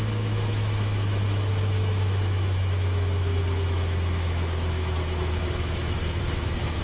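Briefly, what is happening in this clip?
Honda CB1000R's inline-four engine on the move as the bike slows off the expressway.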